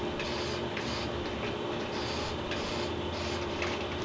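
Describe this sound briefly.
Dupli-Color HWP103 clear wheel coating aerosol can spraying in short hissing passes, one after another with brief gaps, with a few light clicks. A steady low hum runs underneath.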